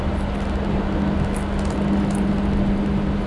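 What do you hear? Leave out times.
2019 Ford F-150 Lariat driving slowly on a dirt and gravel trail: steady engine and tyre noise with a constant low hum.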